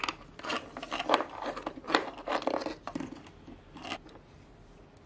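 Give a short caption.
Plastic jumper-wire connectors being handled and pushed onto the Arduino board's header pins.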